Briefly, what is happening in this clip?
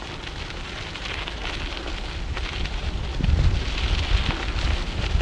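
Wind buffeting the microphone of a bicycle-mounted action camera during a ride, with rumble and light rattling crackle from the bicycle over paving.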